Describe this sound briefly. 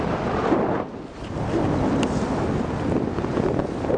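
Wind from the airflow of a paraglider in flight buffeting the microphone: a steady rush that swells and dips in gusts.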